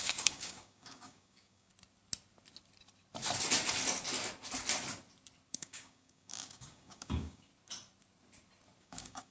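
Plastic Lego and Mega Bloks bricks handled and pressed together: scattered clicks and light scraping, with a longer rustling clatter from about three to four and a half seconds in.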